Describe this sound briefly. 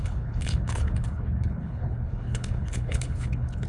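Irregular sharp crinkles and clicks of a wrapper being peeled off an individually wrapped bite-size Dubai chocolate, over a low steady rumble.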